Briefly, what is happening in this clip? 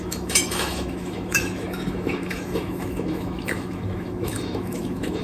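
Forks clinking lightly against plates during a meal.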